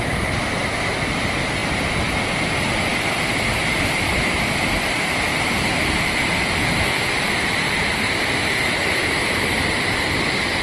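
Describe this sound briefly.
Steady rushing of a fast, swollen floodwater river.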